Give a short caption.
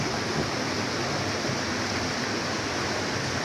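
Small waterfall and cascades of a forest stream pouring over boulders: a steady rush and splash of water with no breaks.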